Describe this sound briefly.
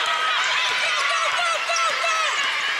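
Basketball shoes squeaking on a hardwood court: many short, high chirps in quick succession over a faint arena background.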